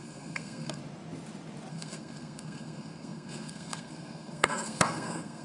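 Light handling clicks and knocks of a hand moving an object on a tabletop, with two sharp taps close together about four and a half seconds in, over a steady low hum.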